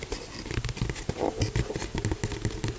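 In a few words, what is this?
tapping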